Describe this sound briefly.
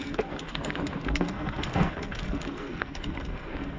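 Mountain bike rolling down a dirt forest trail: tyre noise on the dirt with frequent small clicks and rattles from the bike, over a low rumble.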